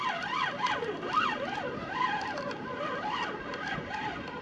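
Fishing reel cranked steadily to bring up a hooked fish, its gear whine gliding up and down in pitch about once a second with each turn of the handle.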